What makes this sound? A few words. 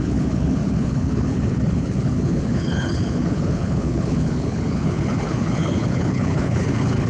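traffic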